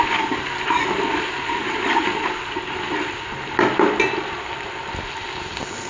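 Onions, garlic paste and tomatoes sizzling in ghee in a large metal pot while a metal ladle stirs them. About three and a half seconds in, the ladle knocks sharply twice against the pot. The sound cuts off suddenly near the end.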